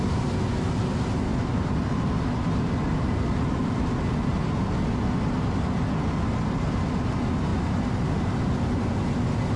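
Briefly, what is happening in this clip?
Heavy harvest machinery running steadily: a corn combine and a tracked tractor under load, a constant engine drone with faint steady whining tones.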